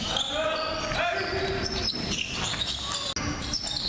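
A basketball bouncing on a hardwood gym floor during live play, with players' voices calling out across the court.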